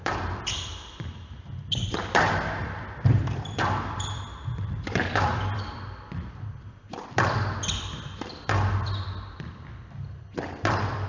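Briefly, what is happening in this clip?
Squash rally on a glass-walled court with a wooden floor: sharp cracks of the ball off rackets and walls, each echoing in the hall, with brief shoe squeaks.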